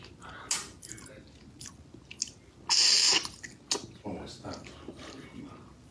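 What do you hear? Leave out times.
Close-up eating sounds of a person biting and chewing seafood from fisherman soup, with scattered wet mouth clicks.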